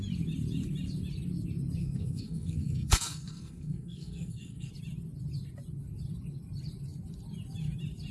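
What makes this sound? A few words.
air rifle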